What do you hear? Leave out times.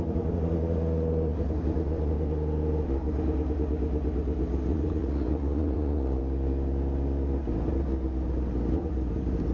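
Honda Hornet 600 motorcycle's inline-four engine running at low, fairly steady revs as the bike rolls along slowly.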